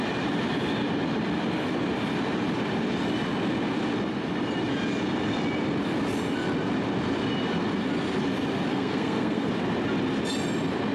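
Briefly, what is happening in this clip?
A long freight train of hopper wagons rolling past close by: a loud, steady rumble of steel wheels on the rails.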